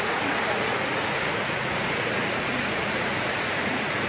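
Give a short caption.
Steady rushing of shallow running water flowing through the forest, an even hiss that holds at one level throughout.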